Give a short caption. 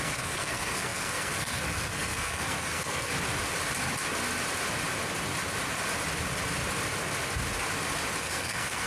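Steady light rain falling on rooftops, with scattered sharper drip ticks.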